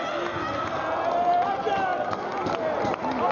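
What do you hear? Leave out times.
Several voices calling and talking in a large fencing hall, with scattered sharp clicks and short squeaks throughout.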